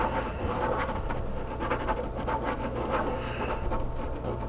Sound effects > Objects / House appliances
OBJWrite-Blue Snowball Microphone Retractable Pen, Writing Nicholas Judy TDC
A retractable pen writing.
write, foley, Blue-brand, Blue-Snowball, retractable-pen